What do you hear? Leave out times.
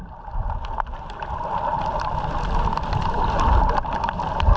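Underwater water noise picked up by a GoPro camera below the surface by a rocky reef: a muffled low rumble of water surging over the rocks, with scattered clicks and a steady hum.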